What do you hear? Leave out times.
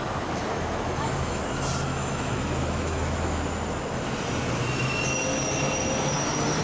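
Steady city street traffic, with cars and a taxi passing and a New Flyer D60HF articulated diesel bus idling at the stop.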